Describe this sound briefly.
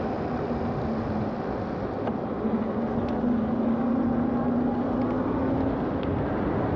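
Wind rushing over the microphone and road noise of an electric bike riding at speed.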